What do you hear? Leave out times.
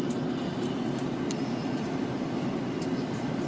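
Steady jet airliner cabin noise in flight, engines and rushing air heard from a window seat over the wing, as an even low rumble with a faint steady hum.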